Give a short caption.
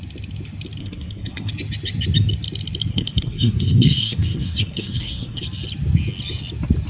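Birds chirping again and again in short high bursts, over low thumps and rustling close to the microphone.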